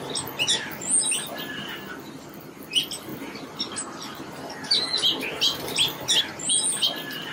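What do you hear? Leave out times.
Small songbirds chirping: many short, high chirps throughout.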